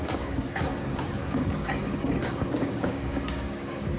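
Irregular light clicks and knocks of hands handling a Pulsar AS200's air-filter box and its metal lock clips while it is being unfastened.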